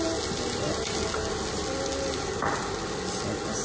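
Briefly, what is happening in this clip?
Chopped garlic, ginger and onion sizzling in oil in a nonstick wok. A wooden spatula stirs and scrapes them, with frequent sharp taps against the pan.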